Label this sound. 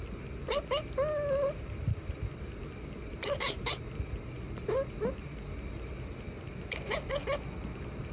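cat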